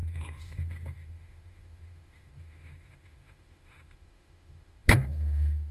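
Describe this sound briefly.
A 2012 PSE Vendetta DC compound bow is shot.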